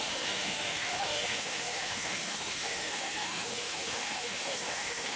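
Large band sawmill running, a steady mechanical noise with a faint low hum.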